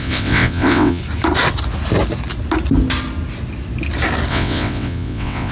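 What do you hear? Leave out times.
Handling noise from a foam-clay half mask and its straps being turned over and shifted on a cutting mat: scattered, irregular taps, clicks and rustles.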